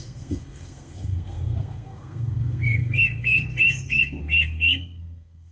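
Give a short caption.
Duckling peeping.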